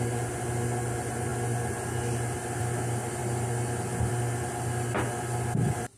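KitchenAid stand mixer running steadily, beating cake batter. There are two sharp clicks near the end, and then the motor cuts off abruptly.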